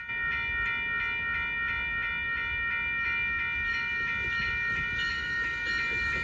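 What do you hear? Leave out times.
Railroad crossing warning bell starts ringing as the crossing signals activate and keeps ringing steadily.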